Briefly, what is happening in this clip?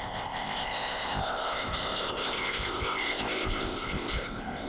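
Turbine engine of a radio-controlled Mephisto model jet in flight, making two close passes.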